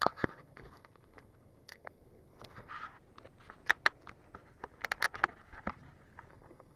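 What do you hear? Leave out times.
Scattered sharp clicks and knocks of fishing gear being handled on a small wooden boat.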